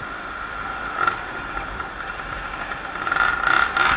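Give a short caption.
A small moped engine running under way, with a steady whine.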